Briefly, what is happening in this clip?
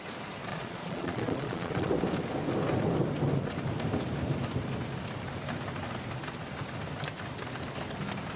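Steady rain falling, with a dense patter of individual drops, and thunder rumbling.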